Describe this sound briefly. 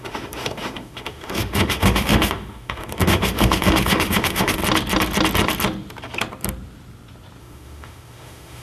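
Seized truck-topper T-handle lock being worked loose.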